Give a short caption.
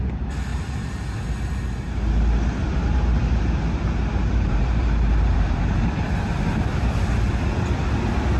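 City buses driving past at close range, their engines rumbling.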